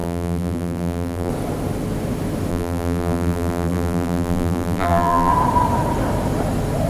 SBG, Cami de les Tres Creus / Bingrau - paseo nocturno
Un paseo cerca del parque infantil y la escuela municipal. Allí está aparcada una unidad móvil de medición medioambiental. El sonido continuo de sus motores destaca en la calma y los sonidos distantes de la noche.
16 July, 22:20